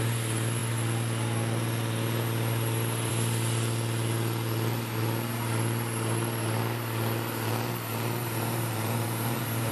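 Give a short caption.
Ford 7810 tractor's diesel engine held at steady high revs under full load, pulling a tractor-pull sled.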